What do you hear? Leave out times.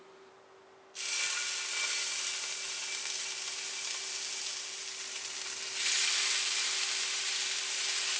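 Chicken and leek yakitori skewers sizzling on a hot plate.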